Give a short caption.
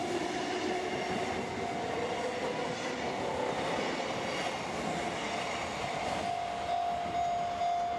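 Japanese level-crossing warning bell ringing in steady repeated strokes while a Kintetsu electric train crosses.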